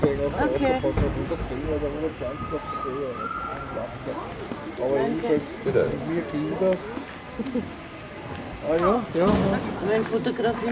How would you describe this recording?
Eisenbahnmuseum Strasshof: Remise/Depot Railwaymuseum